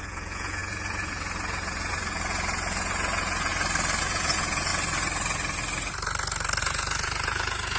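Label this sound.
tractor engine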